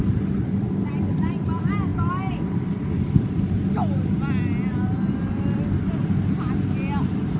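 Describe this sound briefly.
Steady low drone of a Kubota rice combine harvester's engine working in the field, with scattered high chirping calls over it.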